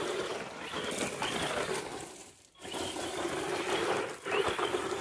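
Small electric RC truck's motor and gears whining under throttle as it spins donuts on gravel, its tyres crunching and spraying the stones. Two long bursts of throttle, with a short drop about two and a half seconds in.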